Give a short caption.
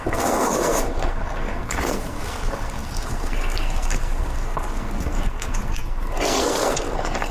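Close-miked slurping of saucy noodles.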